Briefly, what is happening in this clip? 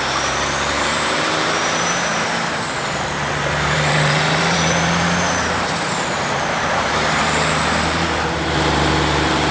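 Heavy diesel trucks pulling away at low speed one after another, the engine note rising and falling through gear changes.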